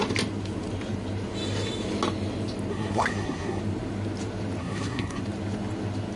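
Cooked meat in masala gravy in a pan, making soft wet squishing and dripping sounds over a steady low hum. A few light knocks come through, and there is a short rising squeak about two and a half seconds in.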